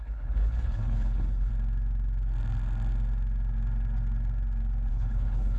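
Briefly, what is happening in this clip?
Yamaha Grizzly ATV's single-cylinder four-stroke engine running steadily under way on a dirt trail.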